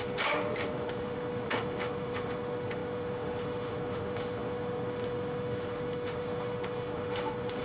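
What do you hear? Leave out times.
Scattered clicks and knocks of hand tools working on a moped's metal parts while something is tightened.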